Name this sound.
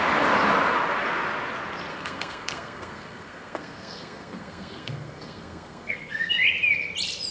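blackbird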